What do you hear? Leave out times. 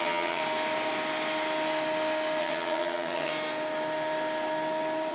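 Benchtop thickness planer running with a steady motor whine.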